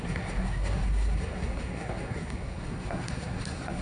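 Light, irregular clicking and rubbing from a hand-operated vacuum pump being worked to adjust the vacuum on a flask, with a low rumble from about half a second to one and a half seconds in.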